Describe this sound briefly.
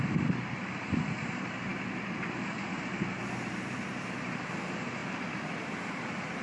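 Liebherr A 904 C Litronic wheeled excavator's diesel engine running steadily as the machine works.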